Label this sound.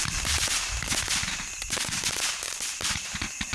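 firework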